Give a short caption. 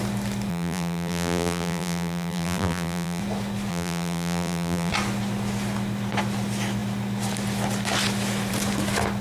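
Scattered rustles, clicks and handling noises of clothing packaging, a folded, pinned dress shirt with a cardboard collar insert, being unpacked.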